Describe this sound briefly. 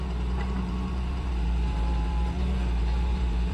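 Diesel engine of a Doosan wheeled excavator running steadily under hydraulic load while it digs and loads earth.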